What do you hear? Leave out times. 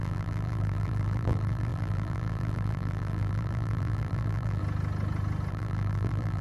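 Nissan X-Trail engine idling with a steady hum.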